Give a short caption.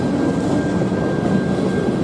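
Cars of a passing freight train rolling by: a steady rumble with the clickety-clack of steel wheels over the rail joints.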